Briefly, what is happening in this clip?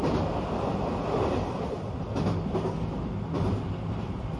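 Train running at speed, heard from inside the carriage: a steady low rumble with a hum underneath, and frequent sharp clicks and knocks from the wheels on the rails.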